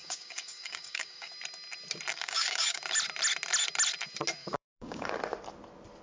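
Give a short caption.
3D-printed flexible-impeller water pump with a TPU impeller, turned dry: rapid, irregular clicking and squeaking as the impeller vanes rub and slap against the housing.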